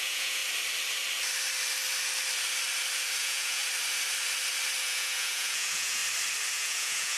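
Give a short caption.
Electric angle grinder running steadily with an abrasive disc grinding the edge of an aluminium plate knife blank: a steady motor whine under a hissing grind.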